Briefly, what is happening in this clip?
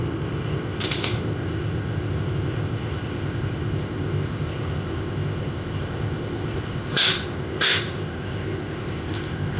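Click-type torque wrench ratcheting and clicking as the oil pump bolts are brought to 35 foot-pounds.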